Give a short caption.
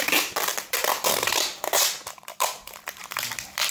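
Adhesive tape ripping as it is pulled off its roll and wound around the ankle of a cycling overshoe, with rustling of plastic sheeting beneath it. A few short scrapes, a brief pause.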